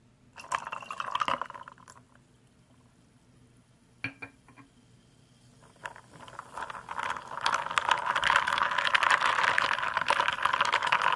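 Iced ginger beer fizzing and crackling in a glass jar, close to the microphone. A short burst comes early, a couple of small clicks follow, and then a longer stretch of dense fizzing crackle takes up most of the second half.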